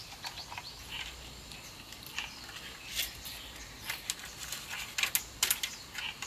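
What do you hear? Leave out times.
Thin bamboo strips being split and woven by hand into a fish trap, giving irregular light clicks, ticks and scrapes as the strips flex and knock against each other.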